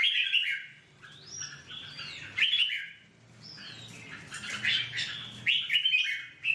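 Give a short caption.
Red-whiskered bulbuls singing.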